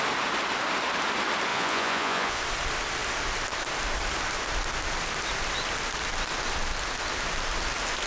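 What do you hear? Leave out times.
Light rain falling, a steady hiss of drizzle with scattered drop ticks.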